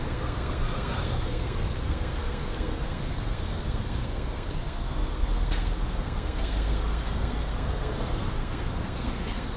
At the airport, An old cleaning staff, Whistling, Traffic Sound